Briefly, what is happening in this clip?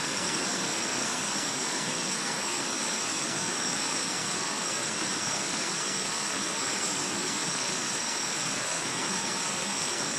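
Steady, even outdoor hiss with a constant high-pitched whine over it; no bird call is heard.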